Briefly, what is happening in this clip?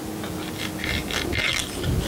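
A marker scratching on the shell of a bowling ball and a plastic Pro Sect layout tool being shifted and rubbed against the ball. A few short scrapes come first.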